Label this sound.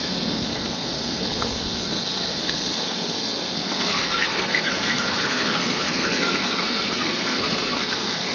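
water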